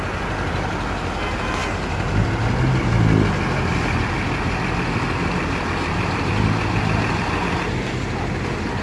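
Heavy diesel engine running steadily, its revs rising briefly about two and a half seconds in and again near seven seconds.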